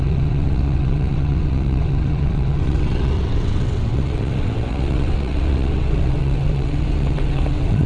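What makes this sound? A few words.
engine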